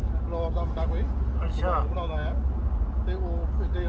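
Steady low road and engine rumble inside a car's cabin at highway speed, with people talking over it in short snatches.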